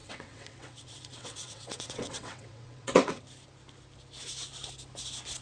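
Scratchy rubbing and rustling handling noise from a handheld camera being swung around, with one sharp knock about two and a half seconds in. A faint steady low hum runs underneath.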